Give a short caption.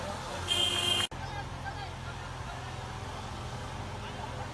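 Vehicle engines running steadily in floodwater, with people's voices and rushing noise.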